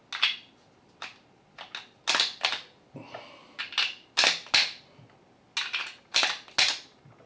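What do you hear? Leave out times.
Speed Beez magazine loader feeding 9mm cartridges into a Glock magazine: each round is dropped into the loader and the scissor-like handles are squeezed to push it down.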